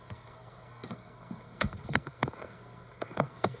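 A few sharp clicks and knocks of a plastic telephone being handled, a cluster of them about halfway through and a few more near the end.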